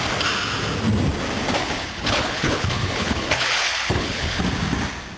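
Skateboard wheels rolling loudly over a concrete bowl, with several sharp clacks and knocks of the board; the rolling noise drops away about five seconds in.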